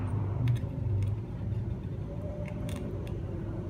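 A prairie dog eating, its chewing and gnawing giving a few sharp clicks, over a low steady hum of a car cabin.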